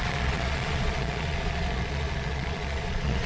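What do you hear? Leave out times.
1994 Kubota B7100D's 0.8-litre three-cylinder diesel running steadily under load as the tractor pulls a single-furrow plough through the soil.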